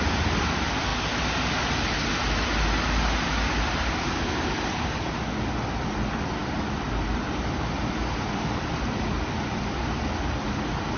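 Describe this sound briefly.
Steady rain with cars passing on a wet road, their tyres hissing.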